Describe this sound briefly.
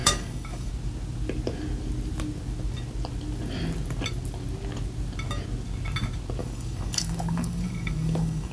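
Light clinks of cutlery and dishes with chewing as breakfast is eaten at a table.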